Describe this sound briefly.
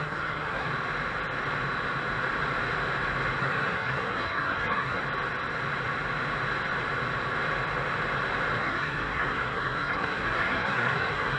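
Motorcycle riding.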